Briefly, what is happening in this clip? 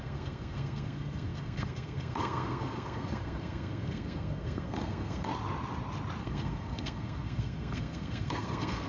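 Tennis racket striking the ball on topspin forehands.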